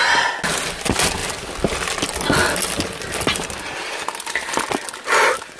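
A person crawling through a narrow cave passage: clothing and gear rubbing and scraping, with scattered knocks. There is a breathy puff just after the start and another near the end.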